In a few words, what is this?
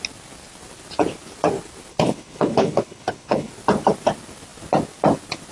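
writing on board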